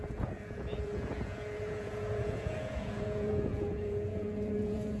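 Passenger boat's engine running under way, a steady hum of held tones with a lower tone joining about three seconds in, over a low rumble of wind and water.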